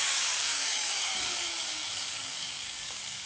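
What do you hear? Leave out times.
Electric grinder grinding down the metal shaft of a washing-machine pump motor, with the shaft spinning so it wears evenly.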